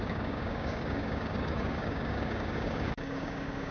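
Timber truck's diesel engine idling with a steady low hum; the hum shifts abruptly to a slightly higher, clearer tone about three seconds in.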